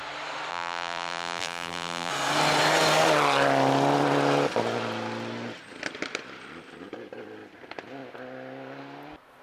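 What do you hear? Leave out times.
Rally cars at full throttle on a gravel forest stage, a succession of separate passes. Each engine revs up hard and drops in steps at the gear changes as the car comes by, with a hiss of gravel under the tyres.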